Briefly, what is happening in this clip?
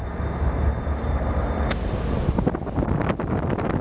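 Packaged outdoor heat pump running: a steady low hum from the compressor and condenser fan.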